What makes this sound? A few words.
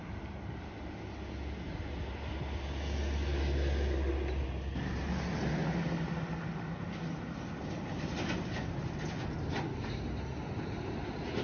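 bus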